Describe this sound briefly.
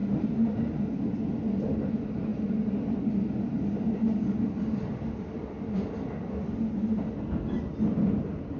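Aonami Line electric commuter train running at speed, heard inside the carriage: a steady rumble and motor hum.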